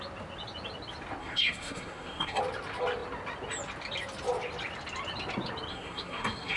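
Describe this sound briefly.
Small songbirds chirping.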